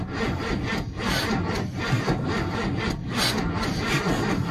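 6.2 diesel V8 being cranked over by its starter in the cold, turning slowly and labouring without firing, in a rasping rhythm of about two or three strokes a second.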